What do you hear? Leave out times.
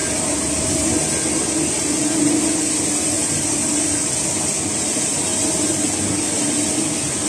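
Steady drone of a shop floor of running Citizen L32 Swiss-type CNC lathes: a continuous low hum with a thin high hiss over it.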